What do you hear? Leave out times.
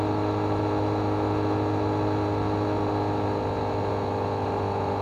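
Motorcycle engine running steadily at cruising speed on the open road, its pitch holding constant throughout, with road noise.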